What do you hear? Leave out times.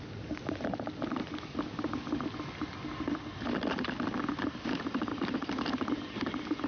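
Raindrops pattering irregularly on a GoPro camera's housing: sharp taps, thicker at times, over a steady low hum.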